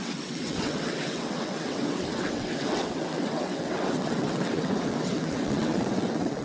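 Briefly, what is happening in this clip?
Jet engines of a US Navy F/A-18 Super Hornet coming aboard a carrier: a high whine falls in pitch as it approaches.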